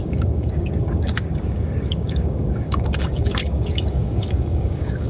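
A hand rummaging in shallow water in a mesh fishing net, with small splashes and wet squelches scattered through, over a steady low rumble.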